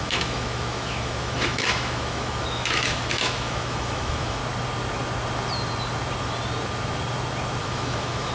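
Strutting wild turkey gobblers with a few short, sharp sounds: a single click under half a second in, the loudest about one and a half seconds in, then a quick run of several just before four seconds, over a faint steady background.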